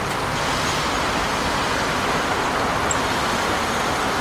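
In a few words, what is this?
traffic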